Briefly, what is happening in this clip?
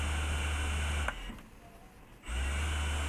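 Industrial sewing machine servo motor spinning its bare pulley in repeated runs.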